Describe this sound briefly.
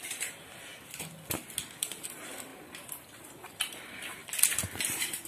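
Hand mixing pakhala, rice soaked in water, in a steel bowl: wet squishing with scattered sharp clicks.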